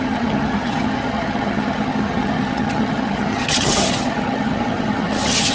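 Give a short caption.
Steel pliers working a small metal piece onto a fishing wire.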